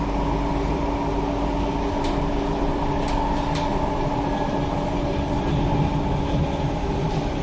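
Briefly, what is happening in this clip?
Cabin sound of a C151B metro train running on elevated track: a steady rolling hum with a constant motor whine and a few faint clicks.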